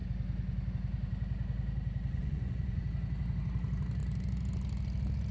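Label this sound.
motorcycle engine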